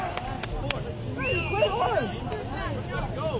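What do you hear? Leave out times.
Several voices shouting and calling out over one another on a soccer pitch, short overlapping calls.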